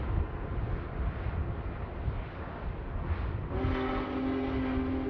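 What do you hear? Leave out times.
Steam locomotive's heavy, steady rumble.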